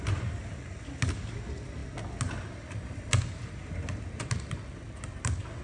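A series of sharp knocks or thumps on a hard surface, irregularly spaced at roughly one a second, the loudest a little past three seconds in.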